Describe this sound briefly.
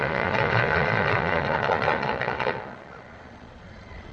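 Controlled explosive demolition of a high-rise apartment block.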